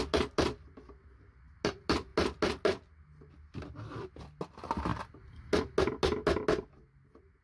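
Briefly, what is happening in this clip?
Hammer striking a chisel held against a circuit board, knocking IC chips off. Sharp metallic taps come in four quick bursts of about five strikes each, with short pauses between.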